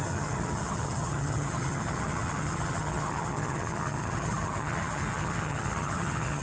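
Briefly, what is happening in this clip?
Steady chirring of insects, with a low, uneven rumble underneath.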